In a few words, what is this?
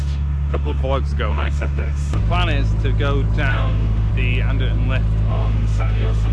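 boat engine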